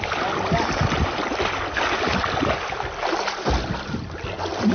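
Water splashing and churning as a person swims through a river.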